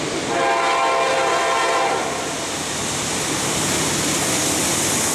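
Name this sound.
freight train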